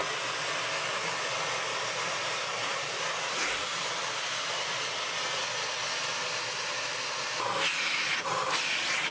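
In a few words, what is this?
vacuum cleaner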